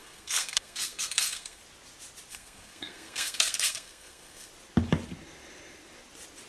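Short scratchy, hissing bursts of a plastic applicator bottle squirting liquid onto the scalp and fingers rubbing it in between the locs, then a single knock about four and a half seconds in as the bottle is set down on the table.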